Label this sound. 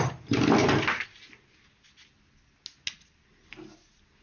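cloth wiping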